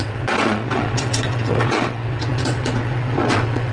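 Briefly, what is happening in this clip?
Kitchen handling sounds.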